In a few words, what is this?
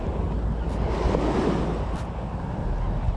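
waves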